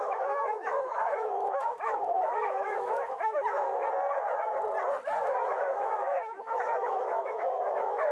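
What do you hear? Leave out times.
Dogs howling and yelping in a long, wavering, overlapping chorus, broken by a few short pauses.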